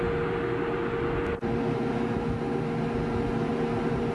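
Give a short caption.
Steady rumbling noise of a cruise ship under way, heard on the open deck, with wind on the microphone and a constant machinery hum.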